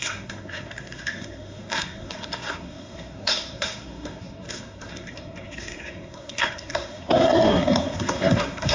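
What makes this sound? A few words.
egg cracking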